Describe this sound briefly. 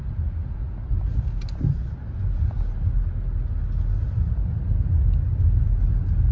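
Steady low rumble of a car heard from inside the cabin, engine and road noise.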